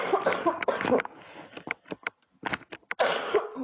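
A person coughing in two bouts: one in the first second, another about three seconds in.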